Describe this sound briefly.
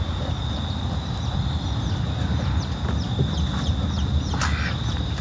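Outdoor yard ambience.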